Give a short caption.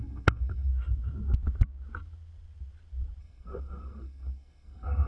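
Handling noise from a metal-framed rig, heard through a GoPro Hero3's waterproof housing.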